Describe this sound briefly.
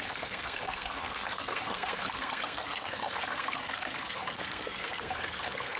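Shallow stream water running steadily through a small stainless-steel gold sluice box and over the rocks around it, a continuous trickling wash.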